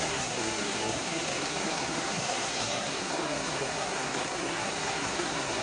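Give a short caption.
Automatic mattress tape edge sewing machine running steadily as its sewing head stitches the tape along the mattress border.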